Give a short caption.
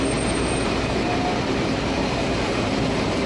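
Steady hum of idling vehicle engines and city traffic, at a constant level with no distinct events.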